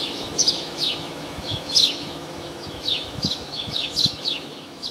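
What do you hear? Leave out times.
A small bird chirping over and over.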